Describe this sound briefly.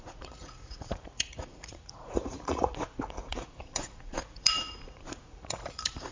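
Close-miked eating: chewing and slurping of sour soup, with a metal spoon clinking against a ceramic bowl several times with a short ringing tone.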